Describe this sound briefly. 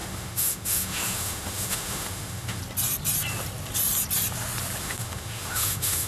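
Aerosol spray-paint can sprayed in about six short bursts, each a brief hiss.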